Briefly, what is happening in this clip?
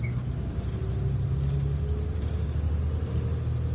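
City transit bus's engine and drivetrain running as the bus drives along, heard from inside the cabin at the front.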